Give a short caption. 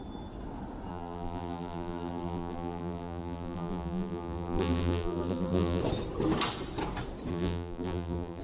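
Hong Kong double-decker electric trams running on street track.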